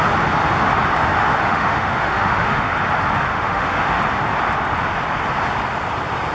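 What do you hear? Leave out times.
Steady, even road and traffic noise with a rushing hiss, with no distinct events.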